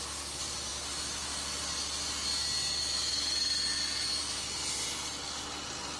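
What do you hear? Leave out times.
Table saw running steadily.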